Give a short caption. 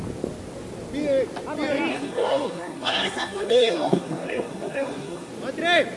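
Shouts and calls of several players across an open football pitch, voices overlapping and rising and falling.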